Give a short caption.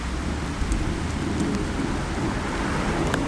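Steady rushing noise of a moving bicycle heard from a handlebar-mounted camera: wind over the microphone and tyres on the pavement, with a few sharp knocks.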